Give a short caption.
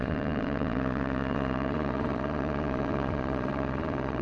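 Wooden fishing boat's engine running steadily at cruising speed, a loud, even drone with no change in pace.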